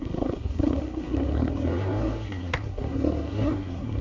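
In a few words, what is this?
motorcycle engine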